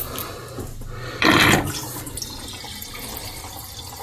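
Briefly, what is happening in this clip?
Water draining down a just-snaked kitchen sink drain, with faint dripping and trickling.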